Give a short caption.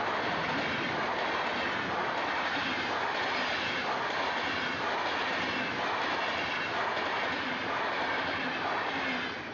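Electric-hauled passenger train passing close by, its coach wheels clattering rhythmically over the rail joints.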